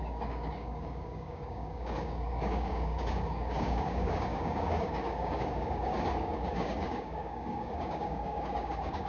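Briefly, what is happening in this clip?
Running noise inside a SkyTrain car at speed: a steady low rumble with a hum over it, and scattered clacks from the wheels on the track.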